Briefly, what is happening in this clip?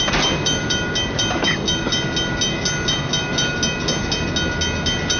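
Griswold mechanical crossing bells ringing rapidly and continuously while passenger cars roll past with a low rumble.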